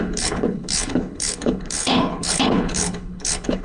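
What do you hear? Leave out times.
Hand ratchet wrench clicking as a rocker arm stud is unscrewed from the cylinder head of a Briggs & Stratton V-twin engine.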